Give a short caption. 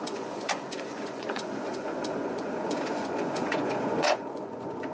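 Cabin sound of an automatic car pulling away, driving slowly and coming to a stop.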